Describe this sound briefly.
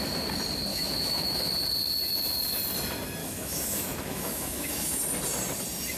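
Freight cars of a passing train rolling by: the steady rumble of steel wheels on rail with occasional clacks.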